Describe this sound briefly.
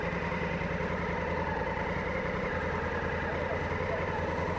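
Honda Africa Twin CRF1000's parallel-twin engine running steadily at low revs while the bike rolls slowly, heard from the saddle.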